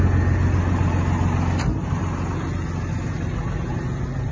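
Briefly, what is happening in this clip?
Turbo-diesel truck engine idling steadily.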